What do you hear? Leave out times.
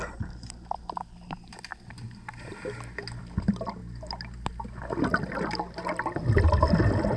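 Underwater sound: a steady low machine hum with scattered clicks and knocks, broken several times by louder bursts of bubbling and rushing water.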